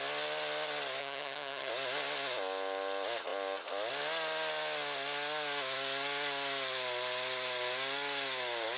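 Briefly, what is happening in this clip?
Jonsered CS2240 two-stroke chainsaw revving up and cutting through a log, its engine pitch wavering and dipping as the chain loads in the wood.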